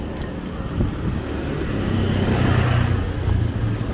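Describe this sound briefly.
A motor vehicle's engine passing nearby in a narrow street.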